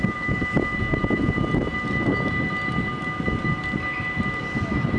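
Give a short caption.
Level-crossing warning bells ringing continuously with the barriers down, over a low rumbling.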